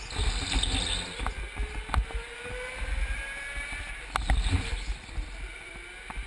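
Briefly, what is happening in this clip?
Go-kart motor whining, its pitch rising again and again as the kart accelerates out of each corner, over a steady low rumble from the kart running on the track.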